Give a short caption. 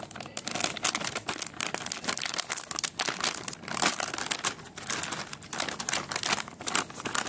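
Plastic packaging of a DOMS Champions Kit stationery pouch crinkling and crackling as hands handle it and tear it open, a dense run of sharp crackles.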